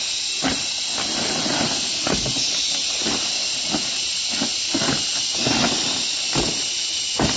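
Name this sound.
footsteps in leaves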